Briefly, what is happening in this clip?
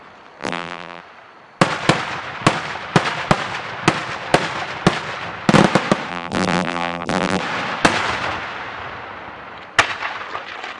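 Daytime aerial fireworks display: dozens of sharp bangs from shells bursting overhead in quick, irregular succession, each trailing off in echo.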